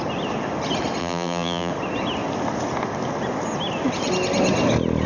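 Outdoor background with small birds chirping over and over and bursts of fast high ticking. About five seconds in, a short low pitched sound, the loudest moment, cuts in briefly.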